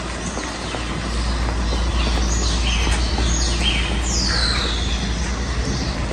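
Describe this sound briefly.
Small birds chirping.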